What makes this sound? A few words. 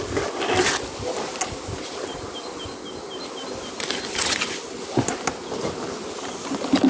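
cloth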